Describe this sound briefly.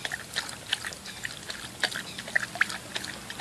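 Siberian husky puppy lapping water from a plastic bowl in a rapid, continuous run of wet laps and splashes, with water from a garden hose running into the bowl.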